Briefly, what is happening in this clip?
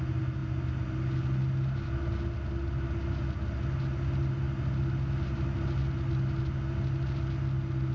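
Robin DR400 light aircraft's piston engine and propeller droning steadily in flight, heard inside the cockpit.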